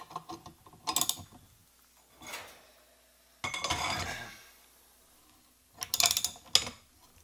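Ratchet wrench clicking in short bursts with pauses between as it tightens the forcing screw of a three-jaw puller, drawing a bearing race off a differential carrier.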